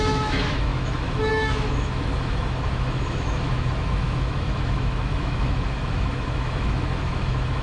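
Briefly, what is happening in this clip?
Steady low rumble of an idling truck engine heard from inside the cab.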